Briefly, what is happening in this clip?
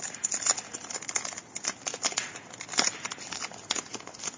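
Cellophane shrink-wrap on a perfume box being slit with a small pocketknife and peeled off by hand, crinkling with many irregular sharp crackles.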